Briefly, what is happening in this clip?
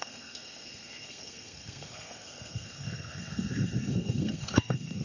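Rural outdoor ambience: a steady high-pitched insect drone, with a bird's rapid chirping trills in two long runs over the first two-thirds.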